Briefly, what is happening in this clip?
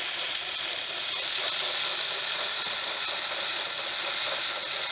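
Battery-powered Plarail toy train motors and plastic gearboxes whirring steadily as two trains push head-on against each other, stalled with neither moving.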